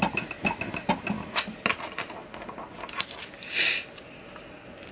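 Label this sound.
scraper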